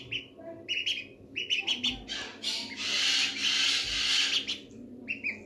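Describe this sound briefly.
Magpie ducklings peeping over and over, in quick runs of short, high calls.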